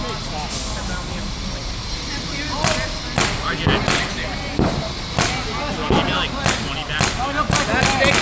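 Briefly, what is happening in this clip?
Paintball markers firing: a single sharp shot.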